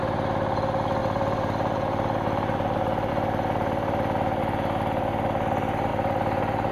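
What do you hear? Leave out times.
Paddy tractor engine running steadily while plowing a flooded rice field.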